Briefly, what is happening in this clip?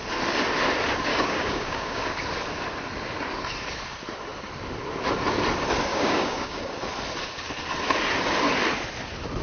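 Snowboard sliding down a ski run.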